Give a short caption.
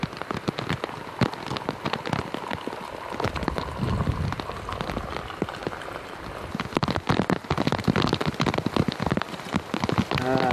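Rain falling, with individual drops striking close by as sharp separate ticks.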